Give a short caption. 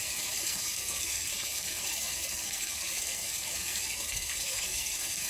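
Water trickling and splashing steadily into a garden koi pond from a small rock waterfall.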